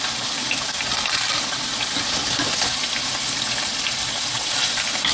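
Battered sweet potato slices deep-frying in hot oil with a steady sizzle, and a few light clicks as tongs turn the slices in the pot.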